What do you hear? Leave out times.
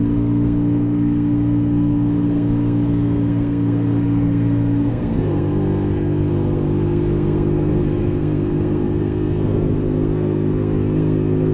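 Keeway V Cruise 125's 125 cc V-twin engine pulling steadily uphill at moderate revs while being run in, with a subdued stock exhaust note.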